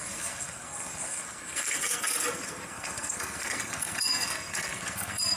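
Ground fireworks burning: a low hiss, then bursts of sharp crackling from about two seconds in, with a few brief high whistles.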